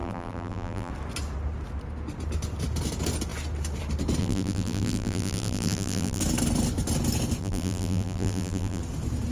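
Street traffic: a car going by, louder in the middle, over a steady low rumble.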